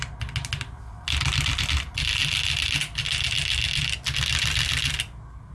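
Typing on a top-mount Fukuro mechanical keyboard with stock Leobog Brown switches, a polycarbonate plate and GMK Greg ABS keycaps. Short runs of single keypresses give way about a second in to fast two-handed typing, a dense clatter with two brief breaks, which stops near the end.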